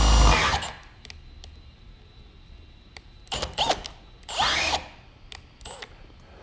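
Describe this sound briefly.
Handheld cordless drill working into a truck's cab roof.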